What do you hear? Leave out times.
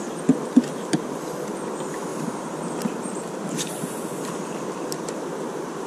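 Steady wind noise on the microphone, with a few sharp clicks from handling the spinning rod and reel.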